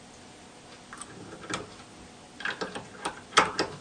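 Light clicks and taps of a Glock striker and its small metal parts being handled and set upright in a padded bench vise: scattered clicks starting about a second in, closer together and louder near the end.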